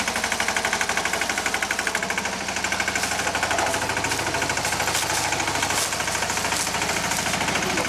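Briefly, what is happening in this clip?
Yağmur YET-510 two-wheel tractor's engine running steadily with a fast, even clatter as the machine tills the garden soil.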